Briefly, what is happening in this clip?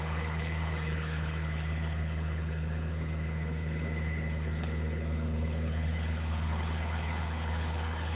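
An engine running steadily.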